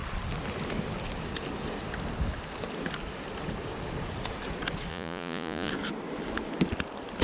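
Steady rushing of a mountain stream mixed with wind on the microphone, with a few sharp handling clicks near the end.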